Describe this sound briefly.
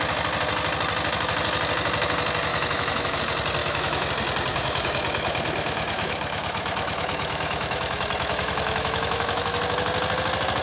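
VST Shakti 130 power tiller's single-cylinder diesel engine running steadily under load with a fast, even beat while its rotary tiller churns the soil.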